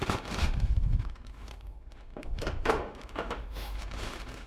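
Crinkling and rustling of packaging, with irregular light knocks as the roaster's bean catcher tray is handled and fitted onto the front of the roaster.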